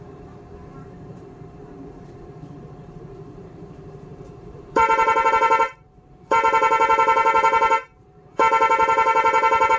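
A pair of electric snail horns driven through a horn-stutter module and relay, giving three loud blasts about halfway through. Each blast is chopped into rapid on-off beeps, about ten a second; the first blast is short and the last about two seconds long.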